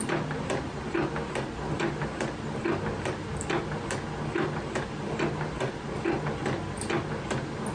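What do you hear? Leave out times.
Home sewing machine running at slow speed on a zigzag stitch, its needle punching through a paper practice sheet.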